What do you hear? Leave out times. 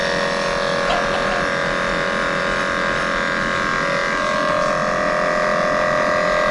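Electric dog grooming clippers running with a steady hum while shaving a matted coat.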